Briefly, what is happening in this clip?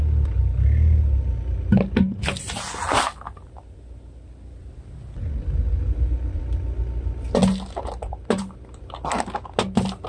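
Car tyre rolling over full aluminium Pepsi cans, the cans cracking and bursting in several clusters of sharp crunches with spraying soda, over the low rumble of the slowly moving car.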